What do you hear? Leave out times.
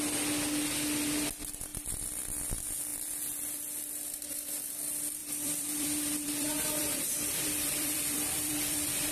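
Steady hum of workshop machinery with a constant tone.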